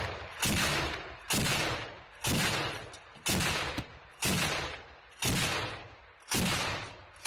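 57-mm S-60 automatic anti-aircraft gun firing a steady run of single heavy shots, about one a second, nine in all. Each shot is a sharp report that booms and dies away before the next.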